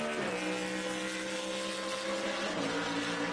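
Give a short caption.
BMW Z4 GT3 race car's V8 engine running hard.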